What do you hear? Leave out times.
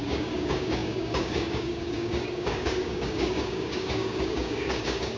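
JR 205 series electric commuter train moving off along the platform: its traction motors give a steady whine that climbs slowly in pitch. Wheels clack over rail joints.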